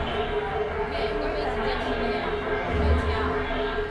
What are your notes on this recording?
At the temple, Traffic sound, Binaural recordings, Sony PCM D100+ Soundman OKM II